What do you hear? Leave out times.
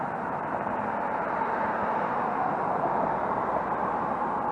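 A car passing on the road.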